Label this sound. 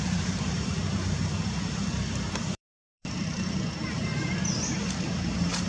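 ambient noise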